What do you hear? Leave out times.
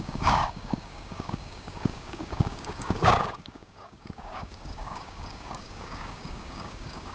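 Horse cantering on a sand arena.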